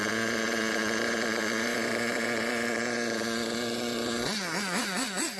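Losi 8IGHT buggy's nitro engine idling steadily at a fixed pitch. About four seconds in, the throttle is blipped in quick succession, the pitch rising and falling about four times a second as the buggy pulls away.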